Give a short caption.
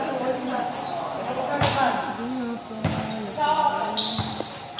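A volleyball being struck again and again in play: sharp slaps of hands on the ball as it is served, set and spiked, and thuds on the court floor.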